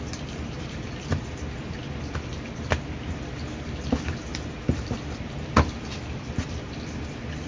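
A deck of tarot cards being shuffled and handled: a few light, irregular clicks and taps over a steady low hum. The loudest tap comes a little past the middle.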